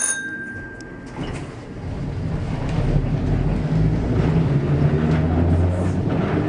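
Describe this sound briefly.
Two-axle 1950s streetcar heard from inside the driver's cab.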